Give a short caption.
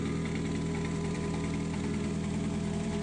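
Volkswagen Polo Proto race car's engine idling steadily up close.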